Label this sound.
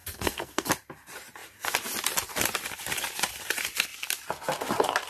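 paper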